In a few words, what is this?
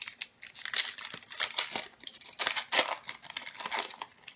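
card pack wrapper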